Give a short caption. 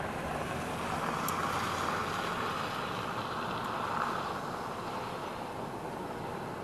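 A vehicle passing on a nearby road.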